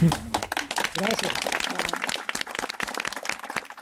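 A small group clapping: many irregular, separate hand claps, with faint voices underneath.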